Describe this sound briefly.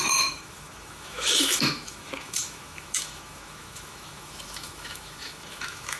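Eating sounds from a person getting the marrow out of a beef shank bone.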